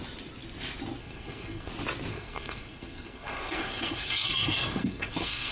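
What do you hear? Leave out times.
Metal spatula scraping and tapping on a griddle as a roti cooks over a wood fire, with scattered sharp clicks.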